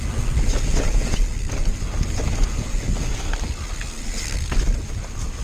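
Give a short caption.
Mountain bike riding down a dirt forest singletrack: wind buffeting the camera microphone over the rumble of knobby tyres, with frequent knocks and rattles from the bike over bumps and roots.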